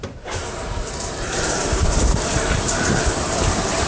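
Kitchen faucet water running into the stainless sink and down through the newly fitted drain baskets and PVC drain, heard from under the sink. It starts about half a second in and builds to a steady rush, with a couple of low thumps about two seconds in.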